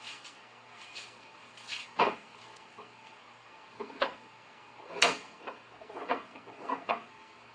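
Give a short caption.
A hand edge tool shaving a wooden baseball bat blank, of a wood the maker takes for mulberry.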